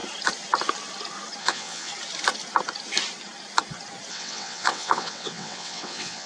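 African elephants pulling up and tearing grass as they feed: a series of about eight sharp, irregular snaps over a faint hiss.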